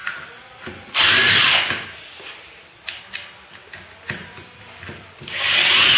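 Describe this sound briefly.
Cordless screwdriver driving screws into the plastic end cover of a generator housing during reassembly.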